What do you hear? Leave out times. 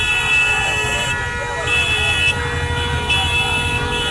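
Vehicle horns honking over a shouting crowd.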